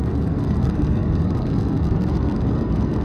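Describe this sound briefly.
Passenger-cabin noise of a Boeing 737-8 MAX airliner: a steady, deep rumble of the engines and the air rushing past the fuselage, with no change in pitch or level.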